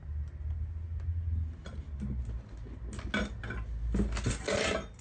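Hard household items clinking and knocking as they are handled and set down on a surface, with a cluster of clatters in the last two seconds, the loudest just before the end.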